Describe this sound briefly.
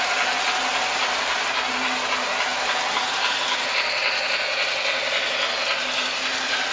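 Model train, hauled by a model 241P steam locomotive, running around a track helix: a steady mechanical whirr of the locomotive's motor and gearing, with the wheels running on the rails.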